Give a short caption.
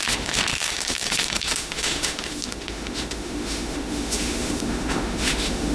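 Thin plastic crinkling as it is handled.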